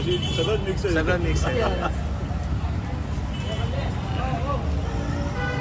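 Steady low rumble of street traffic, with people's voices talking over it in short stretches.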